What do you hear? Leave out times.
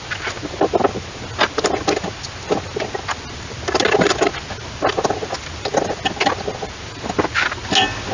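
Steel parts of a mini lathe's compound slide clinking and knocking as they are handled and lifted off by hand: scattered sharp clicks and taps.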